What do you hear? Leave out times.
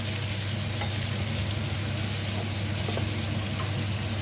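Tomato wedges sizzling steadily in oil in a nonstick frying pan, over a steady low hum.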